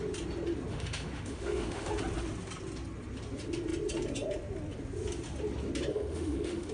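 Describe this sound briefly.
Banka pigeons cooing over and over in a loft, low warbling coos one after another. A few brief sharp clatters break in.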